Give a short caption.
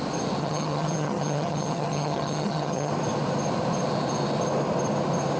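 Night insects, crickets, in chorus.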